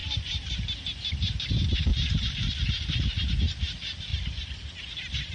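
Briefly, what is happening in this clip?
Open-field ambience: a steady, high-pitched chorus of chirring and chirping from small field creatures.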